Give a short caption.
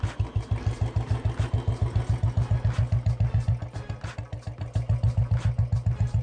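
Royal Enfield Classic 350's single-cylinder engine running through an aftermarket Punjabi short-bottle silencer, giving a steady thumping beat at idle.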